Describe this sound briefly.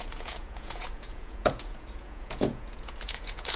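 A thin foil blind-bag wrapper crinkling and tearing as it is opened and crumpled by hand.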